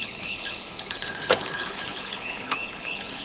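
A small bird chirping several times in short, arched notes. Beneath it are a quick run of faint ticks and two sharp light knocks near the middle.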